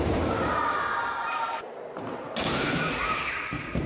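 Skateboard hitting the ramp with a heavy thud and its wheels rolling with a rumble, then a second loud thud of the board a little past halfway.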